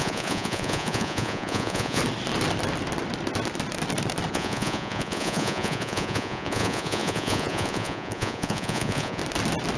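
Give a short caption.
Mascletà firecrackers going off in a dense, unbroken barrage of rapid bangs, so close together that they merge into one continuous crackling din with no pauses.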